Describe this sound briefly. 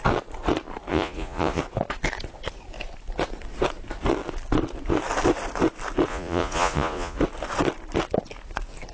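Close-miked crunching and chewing of shaved ice heavily coated in purple sweet potato powder.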